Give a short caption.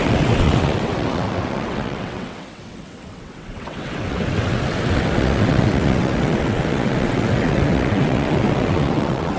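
Small waves breaking and washing up a sandy beach in two surges of surf.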